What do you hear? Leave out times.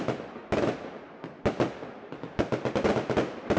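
Fireworks display.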